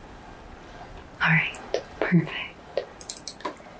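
Mostly quiet room tone with two short, soft-spoken female vocal sounds about one and a half and two and a half seconds in, then a quick run of light clicks near the end.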